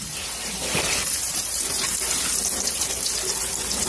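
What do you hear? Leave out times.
Food being sautéed in a frying pan, a utensil clacking and scraping against the pan in quick irregular strokes over a sizzle.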